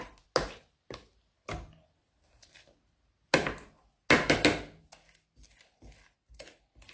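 Metal spoon scraping and knocking against the sides of a plastic mixing bowl as thick cake batter is stirred by hand: a string of irregular clacks and scrapes, the loudest about three and a half and four and a half seconds in.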